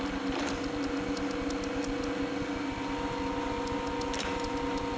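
Gorton 9-J milling machine running on a VFD and rotary phase converter: a steady electric motor hum with a whine over it. A light click comes about half a second in and a louder one a little after four seconds.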